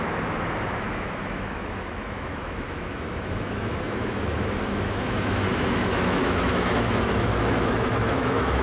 Traffic sound, Underground lane
Zoom H2n MS+XY
13 February 2017, ~15:00